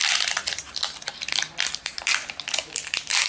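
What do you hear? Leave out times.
Foil wrapper of a Magic.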